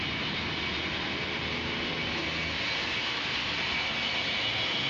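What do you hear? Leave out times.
Jet airliner's engines on a plane coming in to land: a loud, steady rush with a faint high whine.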